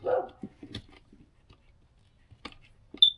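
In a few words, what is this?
dog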